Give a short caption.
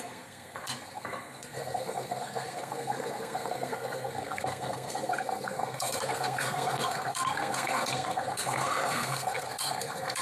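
Metal spoon stirring beef korma in an aluminium pressure cooker, clinking and scraping against the pot's sides with irregular sharp knocks, over the steady bubbling of the curry simmering.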